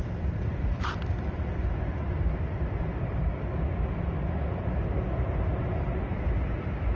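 Steady low rumble of outdoor airport ambience, with two brief clicks about a second apart near the start.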